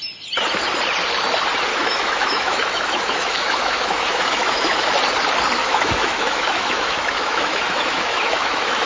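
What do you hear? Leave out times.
Steady running, splashing water with birds chirping now and then.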